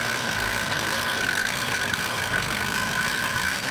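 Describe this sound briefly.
Electric mixer grinder running steadily with a steady high whine over a dense whirring noise.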